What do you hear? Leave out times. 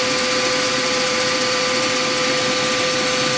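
Bench mill's spindle running at a steady pitch, a fixed whine over even motor hiss, while a 3/32-inch reamer turns in the chuck and is fed down through a small drilled hole in a brass carburettor body.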